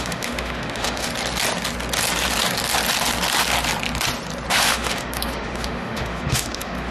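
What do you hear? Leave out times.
Thin clear plastic packaging bag crinkling and crackling in the hands as it is opened and a strap is pulled out.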